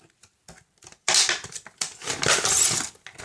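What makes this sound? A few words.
plastic bag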